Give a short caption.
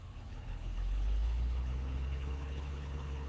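Heavy diesel engine of a construction vehicle working steadily under load.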